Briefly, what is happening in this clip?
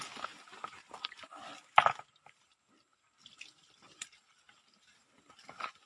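Hands splashing and dripping in the shallow water of a rocky stream while feeling among the stones: scattered small splashes.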